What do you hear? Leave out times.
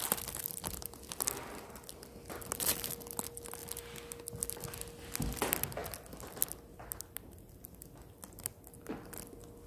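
Footsteps on a hardwood floor, mixed with crackling, rustling handling noise from a handheld phone being carried while it films.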